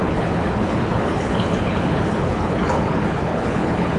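Tap water pouring from a glass jug into a drinking glass, a steady trickling splash, with a sharp knock near the end.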